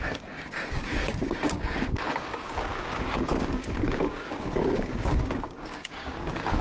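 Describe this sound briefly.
Mountain bike riding over sandstone slickrock: a heavy low rumble of tyres and wind on the camera microphone, with frequent knocks and rattles from the bike.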